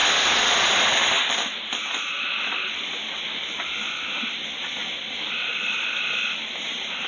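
Ground fountain fireworks spraying sparks with a loud hiss that drops off sharply about one and a half seconds in. After that a quieter steady hiss goes on, with faint short whistles now and then.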